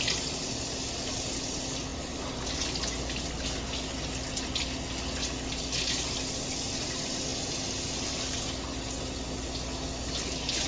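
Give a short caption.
Kitchen tap running into a sink while a whole sea bream is rinsed and scrubbed under the stream.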